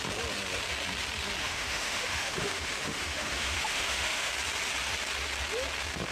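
Fireworks spraying sparks: a steady, dense hissing and crackling like heavy rain.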